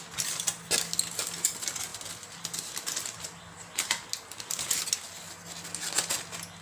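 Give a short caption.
Aluminium foil crinkling and crackling in quick, irregular bursts as hands pull open and crumple a foil packet.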